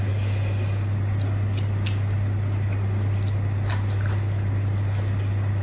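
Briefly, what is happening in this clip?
A metal spoon and fingers clinking and scraping lightly on a ceramic plate.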